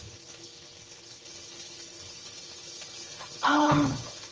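Sliced beef kielbasa and red pepper frying in a pan, a steady sizzle. A brief voice sound comes near the end.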